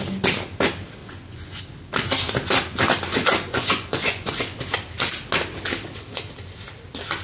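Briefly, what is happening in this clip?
A deck of tarot cards being shuffled by hand: a quick, irregular run of soft card-on-card flicks and slaps.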